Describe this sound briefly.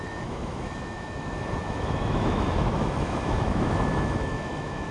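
Wind rushing over the microphone of a paraglider pilot in flight, swelling a couple of times. A thin, steady high tone with fainter higher tones sounds over it, wavering slightly in pitch and breaking off briefly a few times.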